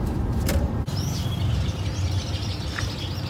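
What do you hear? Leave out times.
Steady low road and engine rumble heard from inside a car's cabin.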